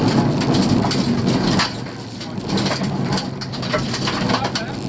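Honda Civic rally car's 1.3-litre twin-carburettor engine running hard, heard from inside the cabin, with gravel crunching under the tyres and stones clicking against the underbody. The engine eases off about two seconds in, then pulls again.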